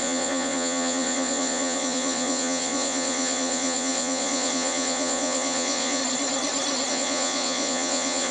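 Milling machine running steadily at a constant pitch as its cutter bores a hole through a thick brass plate.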